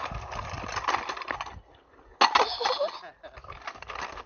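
Stunt scooter wheels rolling and rattling over block paving. They go quiet for a moment, then a sharp clack hits about two seconds in, and the rolling starts again.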